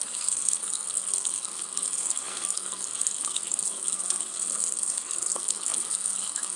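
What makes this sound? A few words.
running tap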